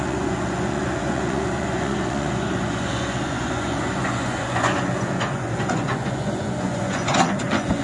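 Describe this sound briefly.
Sumitomo crawler excavator's diesel engine running steadily under load. About ten sharp knocks come through it at uneven intervals.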